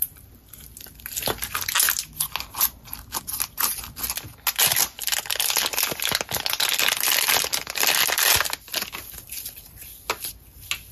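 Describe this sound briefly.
Clear-base Bingsu slimes and a whipped cloud-cream slime being stretched and squished by hand, making sticky crackles and clicks as the slime pulls apart and the beads shift.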